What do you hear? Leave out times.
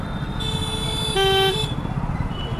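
Vehicle horns honking in town traffic over the steady low rumble of a motorcycle ride.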